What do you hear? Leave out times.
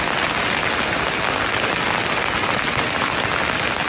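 Steady rain falling on a tent's fabric, with individual drops ticking sharply now and then.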